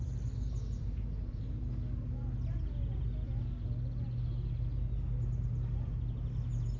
Pelouse Lamartine, Aix-les-Bains, France - Parc périurbain
Sous un résineux de la pelouse arborée, on retrouve les oiseaux caractéristiques des parcs et jardins, le bavard serin cini et le modulent verdier. Enrobage grave des bruits de moteurs, bateaux, motos, avions .... cette pelouse va servir de camping pour le festival Musilac. Elle est très fréquentée comme lieu de détente.
2 July 2022, 10:40